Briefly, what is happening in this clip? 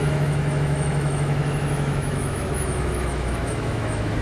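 Denning Phoenix low-floor bus heard from inside the rear of the cabin while driving.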